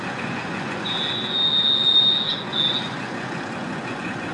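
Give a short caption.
KiHa 40 diesel railcar's original DMF15HSA engine running under power, heard from inside the car.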